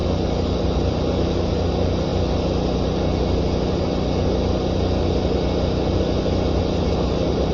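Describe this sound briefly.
A steady low mechanical rumble and hum that holds level throughout, with no sudden events.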